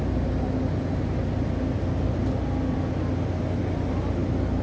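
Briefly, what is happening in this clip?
Steady low rumble with a constant hum of an idling diesel train engine.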